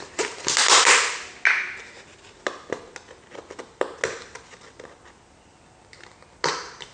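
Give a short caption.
Hand work at a metal lathe's gearbox.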